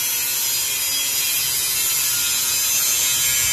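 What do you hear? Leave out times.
A bench-mounted metal cut-off saw cuts through a stainless steel pipe.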